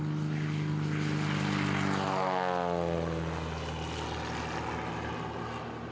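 Cessna 182 Skyline's six-cylinder piston engine and propeller at power in a low flypast. The drone drops in pitch as the plane passes, about two and a half seconds in, then fades slowly as it climbs away.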